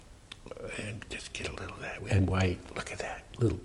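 A man's voice murmuring and half-whispering quietly under his breath, with a short, louder voiced stretch about two and a half seconds in and another near the end.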